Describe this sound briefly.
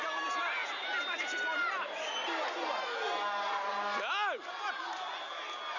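Stadium crowd shouting and cheering during a rugby match, many voices overlapping, with individual shouts close to the microphone.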